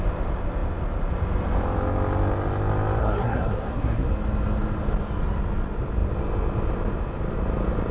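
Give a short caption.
Yamaha Sniper underbone motorcycle's single-cylinder engine running on the move, under heavy wind rumble on a helmet-mounted microphone.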